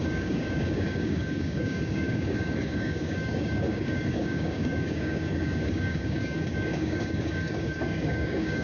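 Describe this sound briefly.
Empty BNSF coal cars rolling steadily past, their wheels rumbling and clattering over the rails, with a steady high-pitched tone running over the rumble.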